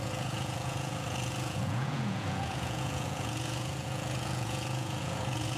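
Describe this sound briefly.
Engine of a custom monster lawn mower running steadily as the mower pushes through pond water.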